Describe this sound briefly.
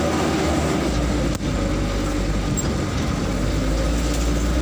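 Off-road vehicle driving along a rough dirt track.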